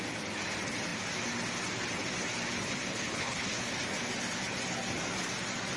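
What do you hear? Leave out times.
Corrugated-box printer slotter with its automatic sheet feeder running.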